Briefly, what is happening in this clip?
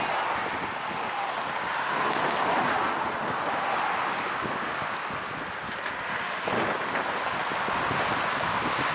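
Steady road traffic passing close by, cars and trucks whose tyre and engine noise swells and fades as each goes past, mixed with wind on the microphone.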